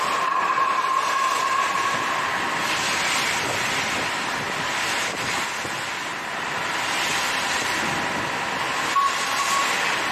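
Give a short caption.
Ultra-high-pressure water jet of more than 750 bar blasting marine growth off a steel ship's hull: a loud, steady hiss and rush with a constant high whine running under it.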